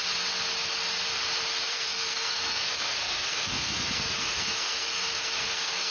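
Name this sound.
electric drill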